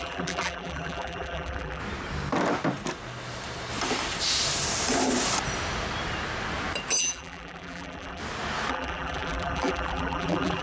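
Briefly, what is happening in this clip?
Metal suspension parts and bushing-press adapters clinking and knocking on a workbench as they are handled.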